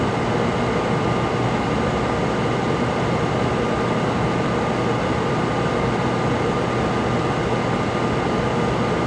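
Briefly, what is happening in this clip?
Steady fan noise, an even hum and hiss with a thin steady whine running through it.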